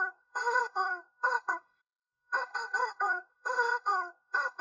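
Rubber chicken squeaky toy squeezed again and again: a quick run of loud honking squawks, mostly in pairs of a held note followed by a falling one, with a short pause about one and a half seconds in.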